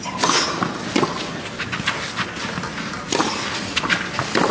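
Tennis ball struck by rackets, starting with a serve and followed by the rally: four sharp pops spaced about one to two seconds apart, over a faint background.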